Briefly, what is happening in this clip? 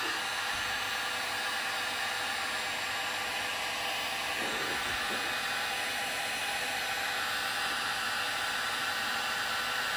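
Electric heat gun running steadily, its fan blowing hot air with a few steady whining tones, used to shrink heat-shrink tubing over spliced wires.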